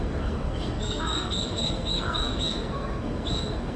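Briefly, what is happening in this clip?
Birds calling.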